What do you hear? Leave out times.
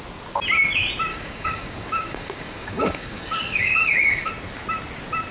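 Rainforest animal calls.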